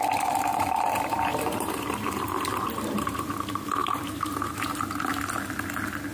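Hot herbal decoction being poured through a tea strainer into a glass: a steady trickle and splash whose pitch rises gradually as the glass fills, with a few light clicks.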